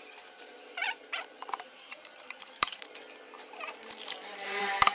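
Small clicks, taps and squeaks of plastic cups and a paint tin being handled while paint is decanted, with a sharp tap about three seconds in and another near the end.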